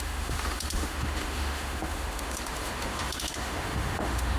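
Torque wrench tightening the cylinder head bolts on a BMW M57 straight-six diesel, first pass to 70 Nm: a few sharp metallic clicks, a quick cluster of them about three and a half seconds in, over a steady low hum, as the head bolts pull the head down into place.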